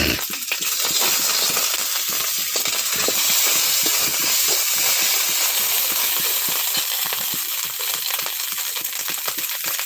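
Onion masala sizzling in hot oil in an aluminium kadai, stirred with a metal spatula that scrapes and clinks against the pan throughout.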